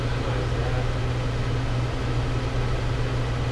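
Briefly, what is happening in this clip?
Steady low hum under an even hiss from the homemade ionizer box running on mains power: its small fan and the 110 V ion generator modules.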